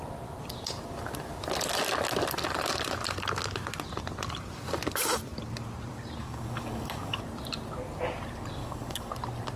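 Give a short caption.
Warheads sour hard candies being unwrapped and eaten.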